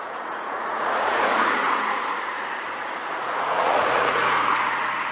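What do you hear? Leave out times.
Two cars passing close by on an asphalt road one after the other, each a rising and falling swell of tyre and engine noise.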